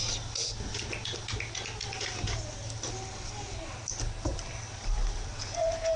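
Computer keyboard being typed on: a run of quick, irregular key clicks, sparser later on, after a knock at the start.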